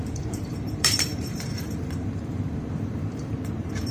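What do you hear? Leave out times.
Light metallic jingles and clinks from a cat's collar as it wrestles a teaser toy on the floor.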